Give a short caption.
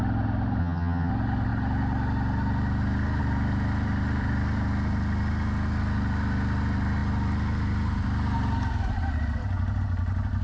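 A small motorbike engine runs steadily.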